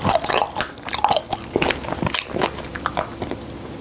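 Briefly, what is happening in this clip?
Close-miked chewing of popping-candy chocolate: a dense run of small crackles, crunches and mouth sounds.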